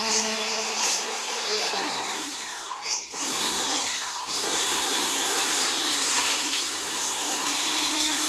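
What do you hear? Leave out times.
Pressure washer motor running with the hiss of its water jet while washing palm fronds.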